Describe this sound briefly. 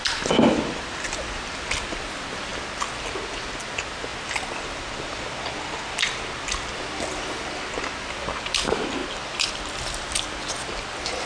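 Close-miked wet chewing and smacking of tender beef stew, with scattered sharp mouth clicks.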